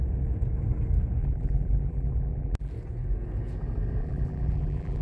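Road and engine noise inside a moving car: a steady low rumble, with a momentary dropout about halfway through.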